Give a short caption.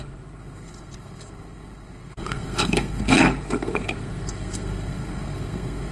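A glass blender jar being handled and lifted from its base.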